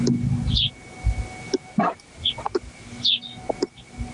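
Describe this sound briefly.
Scattered computer mouse and keyboard clicks as a file is found and opened for screen sharing, over a faint steady hum.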